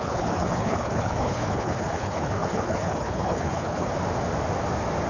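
River water rushing steadily over a shallow riffle, an even wash of noise.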